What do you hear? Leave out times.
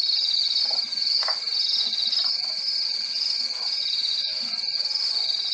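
A night chorus of crickets.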